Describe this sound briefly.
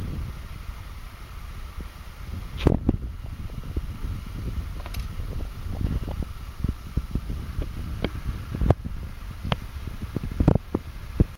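Steady low rumbling noise broken by scattered sharp clicks and knocks.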